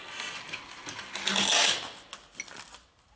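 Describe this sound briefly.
Footsteps crunching over broken plaster, tiles and wood debris: scattered light steps.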